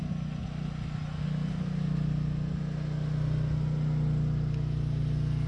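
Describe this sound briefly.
An engine running steadily at idle, a low hum.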